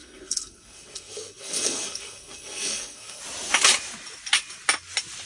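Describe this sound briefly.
Small fishing tackle being handled: a series of sharp clicks and light knocks with some soft rustling.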